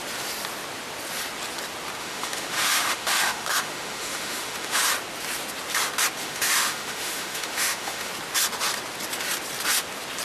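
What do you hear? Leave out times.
Paper of an eight-sheet origami transforming shuriken rustling and scraping in the hands as it is pushed from a star into a ring and back, in short irregular bursts.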